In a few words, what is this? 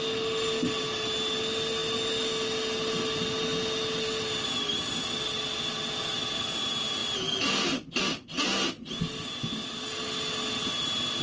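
drain cleaning machine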